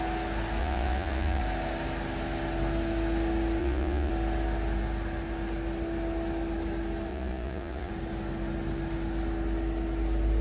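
BMW N55 turbocharged inline-six, swapped into an E46, running steadily at idle, heard from inside the cabin: a low rumble with a steady droning tone over it, slightly louder near the end.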